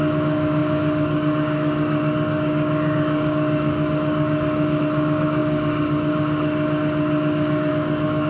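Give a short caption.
Caterpillar 330F hydraulic excavator's diesel engine idling steadily at a constant pitch, a low even hum with no revving.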